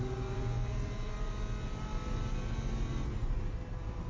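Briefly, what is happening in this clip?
Spec Miata race car's four-cylinder engine running hard, pitch climbing slowly under acceleration with a few drops where the driver shifts or lifts, over steady road and wind noise.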